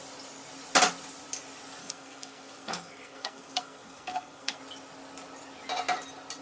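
Wooden chopsticks and ceramic plate clicking and knocking against each other and against the pan as slices of sticky rice cake are set one by one into a shallow pan of boiling water. Scattered light clicks, the loudest about half a second in, over a faint steady hum.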